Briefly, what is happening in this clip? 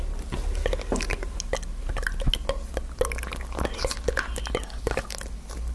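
Close-miked ASMR trigger sounds: irregular small clicks and crackles made right at a handheld recorder's microphone, over a steady low hum.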